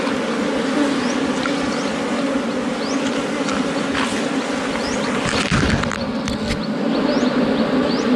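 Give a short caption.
A swarm of honeybees buzzing steadily around their opened nest.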